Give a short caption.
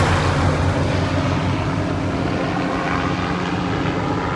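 Tree-trimming helicopter's rotor and engine, a steady drone that fades gradually as the helicopter flies away.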